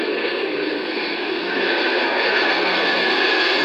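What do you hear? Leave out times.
Jet engines of a McDonnell Douglas MD-11 freighter on final approach, their steady roar growing louder as it nears.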